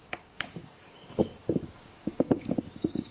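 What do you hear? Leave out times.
Irregular sharp knocks in uneven runs, some in quick bursts of several strokes: a monkey striking a nut with a hammer stone on a stone anvil.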